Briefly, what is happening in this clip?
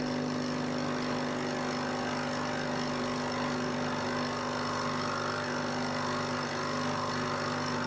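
Bridgeport milling machine running.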